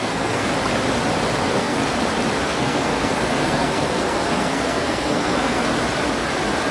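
Stream water rushing steadily over rocks at the foot of a small waterfall.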